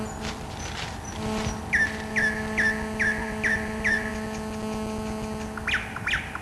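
A bird calling in a run of short, falling notes, about two or three a second. Near the end it calls again in a quicker, higher run. A steady low hum runs underneath.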